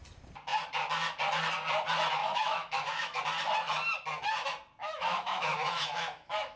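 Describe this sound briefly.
Domestic geese honking loudly, many rapid calls overlapping, for most of the stretch.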